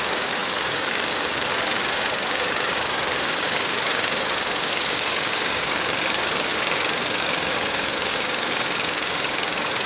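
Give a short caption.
Diesel engines of several wooden fishing boats running steadily with a knocking chug as they push out through rough water, over a constant rush of water and wind.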